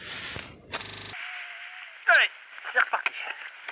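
A person's short falling call about two seconds in, the loudest sound, followed by a few fainter vocal sounds, over a faint steady hiss. The sound changes abruptly just after one second.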